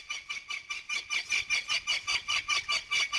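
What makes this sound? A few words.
falcon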